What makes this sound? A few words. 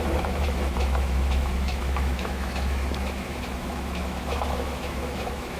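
clicks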